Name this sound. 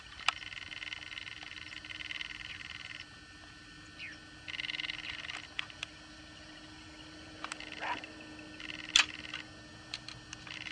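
animal chorus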